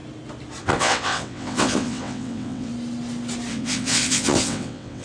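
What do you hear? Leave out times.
Polystyrene foam packing inserts scraping and rubbing against a cardboard box as they are lifted out.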